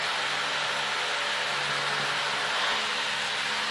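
Room tone: a steady hiss with a faint low hum.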